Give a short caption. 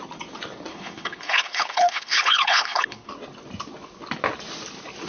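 Clinks and knocks of chopsticks and plastic takeout bowls during a meal.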